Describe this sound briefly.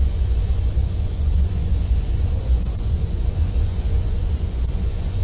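Compressed-air spray gun hissing steadily as it sprays quartz glass coating onto a car's paint, over a steady low rumble.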